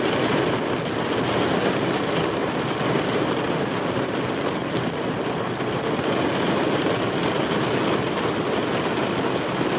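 Rain falling steadily on the roof and windows of a car, heard from inside the cabin.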